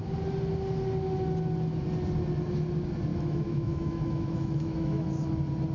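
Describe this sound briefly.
Airbus A319's CFM56 turbofan engines at taxi power, heard from inside the cabin.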